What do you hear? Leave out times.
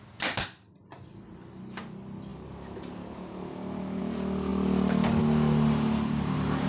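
Pneumatic brad nailer firing into the wooden frame.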